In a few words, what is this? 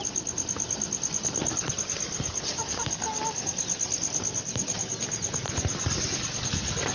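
insect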